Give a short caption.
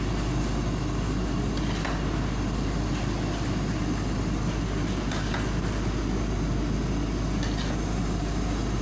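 A long metal paddle stirring grated carrots in a large steel karahi: scattered scrapes and knocks of the paddle against the pan over a steady low rumble.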